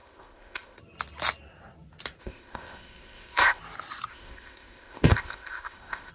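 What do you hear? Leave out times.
Scattered light clicks and taps from handling a Blu-ray digibook package.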